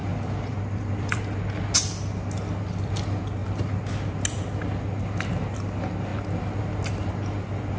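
Close-up chewing of a martabak filled with hard chicken bone, with short sharp crunching clicks about once a second, the loudest about one and a half seconds in, over a steady low hum.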